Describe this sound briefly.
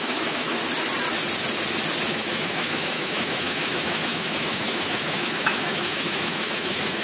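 Seed processing machinery running steadily with a continuous loud hiss, as seed grain pours off a metal chute into a hopper fed by electric-motor-driven equipment.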